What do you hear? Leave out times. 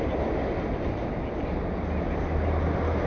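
City street traffic and road rumble heard from a camera on a moving bicycle.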